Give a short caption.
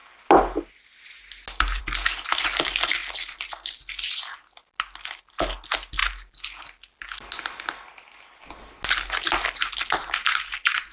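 Silicone spatula stirring and scraping a soft almond-cream batter of creamed butter, sugar and beaten egg around a glass bowl, in irregular wet squishing strokes.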